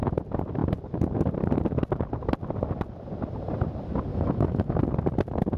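Wind rushing and buffeting over the microphone of a camera carried in flight, uneven, with frequent crackles from gusts.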